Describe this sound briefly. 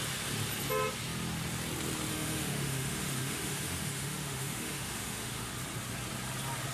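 Mixed hill traffic labouring round a wet hairpin bend.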